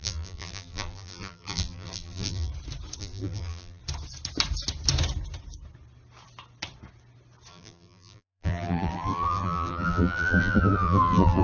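Scattered taps and knocks over a low rumble. After a sudden change about eight and a half seconds in, a siren wails, its pitch rising and falling slowly, with thumps underneath.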